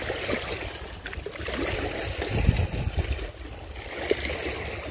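Small waves lapping and trickling at a muddy shoreline, over a low rumble of wind on the microphone. A few faint clicks and a soft thump near the middle.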